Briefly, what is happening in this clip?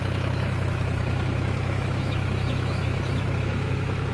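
John Deere tractor's diesel engine running steadily under load, driving a rotavator that churns through wet paddy mud and water.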